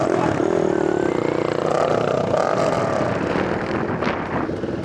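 Dirt bike and quad engines running, idling with one revving up and falling back through the middle, with a few sharp knocks.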